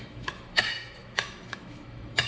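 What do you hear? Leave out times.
Metal spoon and fork clinking and scraping against a plate while tossing a plate of fried instant noodles.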